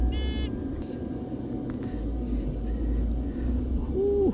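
Wind buffeting the microphone, a steady rumble, with two short bird calls right at the start. A man says a brief 'ooh' near the end.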